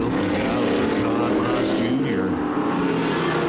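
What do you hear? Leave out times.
Sportsman stock car engine running hard around the track, its note climbing and falling again and again as the car accelerates and lifts off.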